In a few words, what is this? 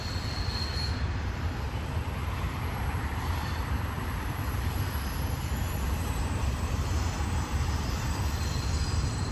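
freight train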